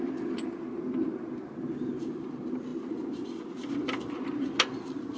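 Light metal clicks and taps as a throttle body and its bolts are handled and fitted by hand, with one sharper click about four and a half seconds in, over steady background noise.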